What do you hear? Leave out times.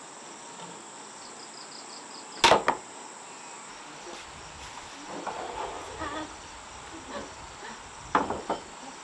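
A knife cutting through watermelon, with irregular sharp clicks and knocks of the blade and slices on a ceramic plate and a wooden table. Under it, insects keep up a steady high drone.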